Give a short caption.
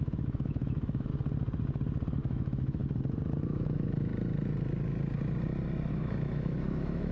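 Motorcycle engine running under way, with wind and road noise.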